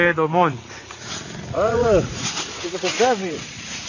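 Raised human voices calling out in several short, drawn-out shouts; no motorcycle engine is clearly running.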